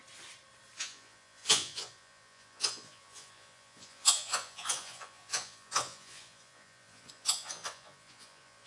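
Scattered light clicks and knocks of drill tooling being handled at a milling machine during a tool change, the loudest about one and a half seconds in, over a faint steady hum.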